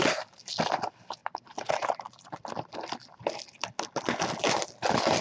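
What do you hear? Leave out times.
Plastic packaging crinkling and rustling in the hands, in irregular short crackles.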